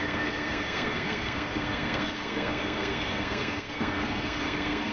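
Steady, loud machinery-room noise from running plant: an even roar with a constant low hum and a steady high whine, dipping briefly about four seconds in.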